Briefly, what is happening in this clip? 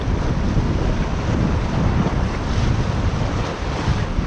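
Sea waves breaking and washing over shoreline rocks and around a wading person's legs, with wind noise on the microphone; a steady rushing noise throughout.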